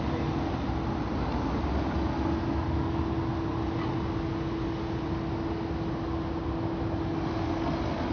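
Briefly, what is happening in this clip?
Town-square street ambience: steady traffic noise with a constant low hum.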